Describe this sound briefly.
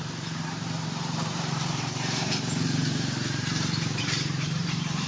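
Baby long-tailed macaque sucking at a juice box.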